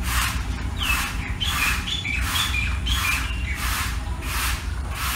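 Broom sweeping a bare concrete floor: even scraping strokes, about three every two seconds. A bird chirps a quick run of short notes in the first half.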